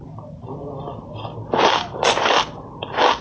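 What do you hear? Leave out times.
Frozen ice coated in matcha powder being bitten and chewed.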